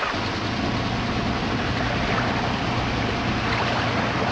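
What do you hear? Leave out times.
Wind and sea wash heard from a boat at sea.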